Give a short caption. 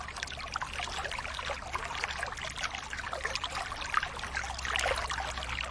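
Running water trickling and splashing steadily, like a small stream.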